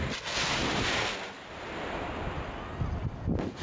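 Black-powder skyrocket launching: a loud hiss of its motor for about a second, dropping to a fainter rushing as it climbs, then a sharp pop near the end as its heading bursts.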